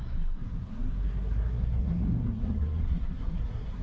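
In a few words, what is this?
car engine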